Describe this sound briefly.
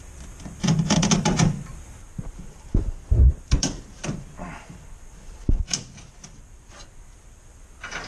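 A knife scoring the outer covering of a fuel hose: a run of short rough scraping strokes.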